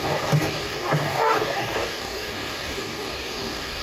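Brown gravy simmering in a frying pan with a steady hiss, with a few light knocks of a wooden spoon against the pan as it is stirred in the first second or so.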